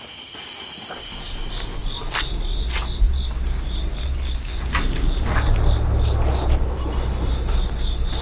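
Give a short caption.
Insects, crickets among them, chirping in a steady chorus.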